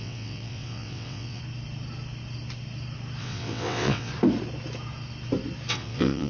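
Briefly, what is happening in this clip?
Scattered clicks and knocks of hand tools against the exhaust under a car while a new muffler is fastened, over a steady low hum.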